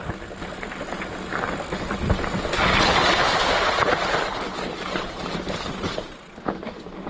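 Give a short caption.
Steady rushing wind and movement noise on the microphone.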